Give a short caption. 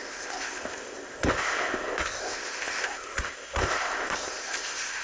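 Fireworks going off, shot after shot.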